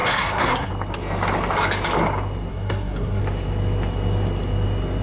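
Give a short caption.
Push-button ice dispenser dropping ice cubes into a plastic cup: two bursts of rattling clatter.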